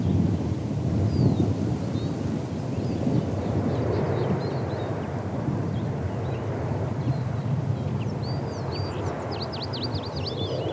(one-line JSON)
{"title": "Walking Holme truck and bee", "date": "2011-05-29 00:27:00", "description": "parabolic dish recording looking down the valley with close up bees and long grass and a logging truck down driving up a rough track.", "latitude": "53.53", "longitude": "-1.85", "altitude": "393", "timezone": "Europe/London"}